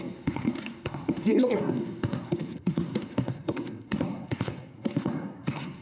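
Irregular light clicking footsteps, like hard soles approaching, with one short squeaky up-and-down character call about a second in.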